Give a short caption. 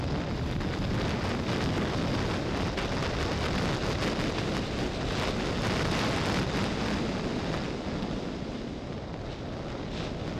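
Rushing wind buffeting the microphone of a skier's camera on a fast downhill run, mixed with the scrape of skis on packed snow.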